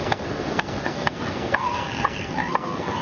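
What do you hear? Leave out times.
Northern elephant seals on the beach calling.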